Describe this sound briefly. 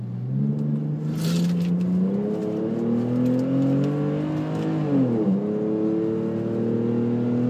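BMW E39 520i's M54 straight-six exhaust, straight-piped in stainless steel with the mufflers deleted and two resonators, pulling through the gears.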